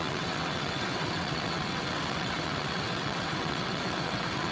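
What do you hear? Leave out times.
Metal lathe running steadily while turning a metal shaft: a loud, even machine noise with a low hum and no breaks.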